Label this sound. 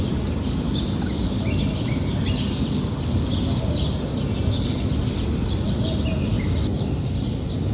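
birds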